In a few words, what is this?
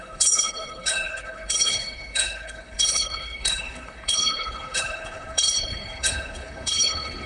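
crossing bell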